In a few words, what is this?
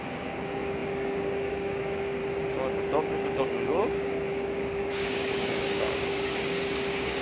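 water spray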